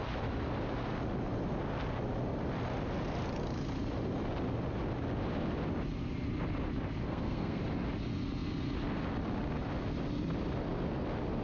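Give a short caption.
Sport motorcycle riding at speed: heavy wind rumble on the microphone over the steady engine note.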